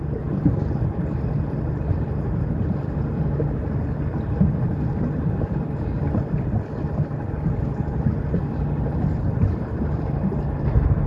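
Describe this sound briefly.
Steady low wind rumble buffeting the microphone over the water, with water noise beneath it and no clear single events.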